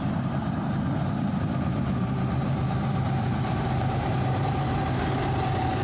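Three BNSF GE diesel-electric locomotives (two ES44C4s and an ES44AC) leading a stack train, their V12 diesel engines running with a loud, steady low drone as they approach and pass close by. A steady higher whine above the drone grows stronger in the second half.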